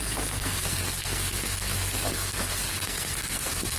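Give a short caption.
Small waterfall: a steady hiss of falling water with many separate small splashes ticking through it, and a low rumble underneath.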